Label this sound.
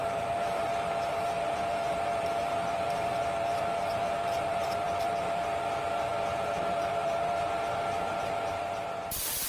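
lathe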